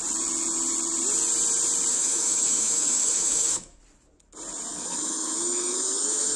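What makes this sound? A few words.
electric drill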